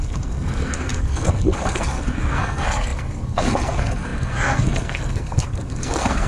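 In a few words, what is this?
water splashing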